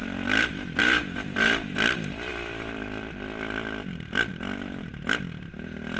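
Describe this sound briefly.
Dirt bike engine revving up and down again and again as the rider works the throttle over rough trail, close to the rider's helmet, with rattles and knocks from the bike over rocks and roots.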